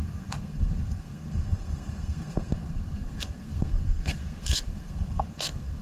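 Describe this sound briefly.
A spoon clicking and scraping against a metal pot during a meal: scattered faint clicks at irregular intervals, over a low steady rumble.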